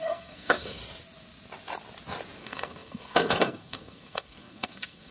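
A butter-and-flour roux sizzling in a frying pan on a portable gas stove, with a wooden spoon stirring and scraping against the pan. Two louder bursts come about half a second in and about three seconds in.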